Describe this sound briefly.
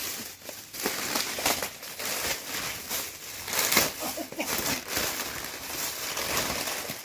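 Gift wrapping being crinkled and torn open as a present is unwrapped.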